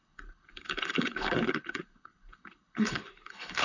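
Packaged craft supplies being handled: a run of clicking and rattling as items are moved about, then a sharp knock near the end as something hits the table.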